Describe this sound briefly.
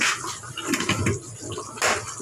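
A metal spoon stirring thick tomato sauce in an aluminium frying pan, with a few sharp clicks as the spoon knocks against the pan at uneven intervals.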